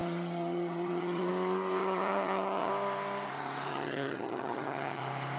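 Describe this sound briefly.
Rally car engines at full throttle, the pitch climbing and stepping down at each gear change.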